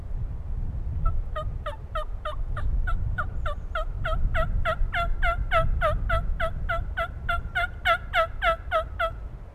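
A long series of turkey yelps, about three evenly spaced notes a second for some eight seconds, starting a second in. Wind rumbles on the microphone underneath.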